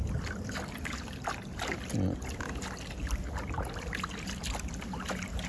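Water lapping and trickling against the hull of a Hobie Passport 12.0 kayak under way, with many small irregular splashes over a steady low rumble.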